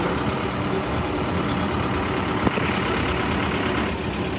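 A bus's engine running and its cabin rattling and road noise as it drives, heard from inside the bus, with one sharp click about two and a half seconds in.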